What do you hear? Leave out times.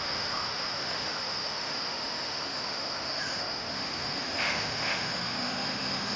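A chorus of crickets trilling steadily, with two high trills at different pitches sounding together. A few faint clicks are scattered through it.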